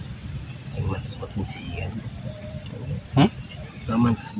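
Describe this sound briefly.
Insects chirring steadily: a continuous high trill with a still higher pulsing buzz that breaks off and starts again.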